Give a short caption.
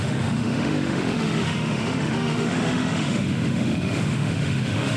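Several dirt bike engines running and revving on a steep dirt climb, their pitch rising and falling.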